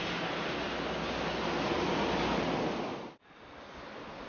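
Tyre hiss of a car passing on the wet road inside the tunnel, a rushing noise that swells for about three seconds and then cuts off suddenly, leaving a quieter steady rush.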